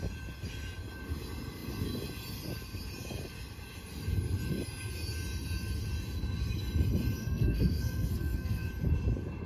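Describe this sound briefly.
Double-stack intermodal container cars rolling past on the rails: a heavy low rumble of wheels on track that swells and eases as the cars go by, with a thin steady high tone held over it.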